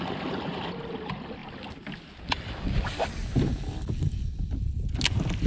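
Water washing against a plastic fishing kayak's hull, with wind buffeting the microphone. A few sharp clicks come through, the strongest about five seconds in.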